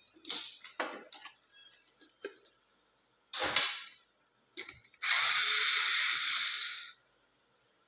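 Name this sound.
electric screwdriver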